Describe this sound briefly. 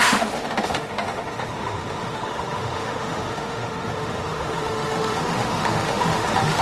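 Heavy vintage AEC diesel engines running.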